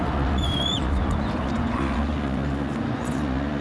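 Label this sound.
bird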